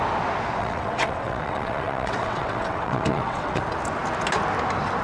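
Steady outdoor traffic noise from nearby roads, with a few light clicks, the sharpest a little before the end.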